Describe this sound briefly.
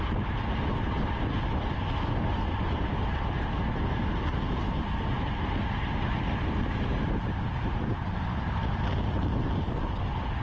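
Steady rush of wind and road noise on the microphone of a GoPro carried on a racing bicycle while riding.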